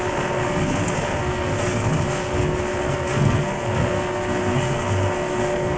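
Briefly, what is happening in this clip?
Diesel locomotive heard from the cab, its engine running loud and steady under the rumble of the moving train.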